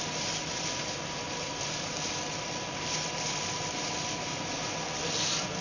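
Steady machine hum and hiss with a faint constant whine, with a few brief soft rustles from plastic-gloved hands pushing ink tubes onto a pump fitting.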